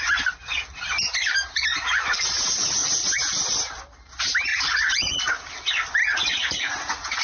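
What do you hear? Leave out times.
Cockatiels chattering in breeding-call mode: a dense, loud run of quick chirps, warbles and squawks, with a few short breaks.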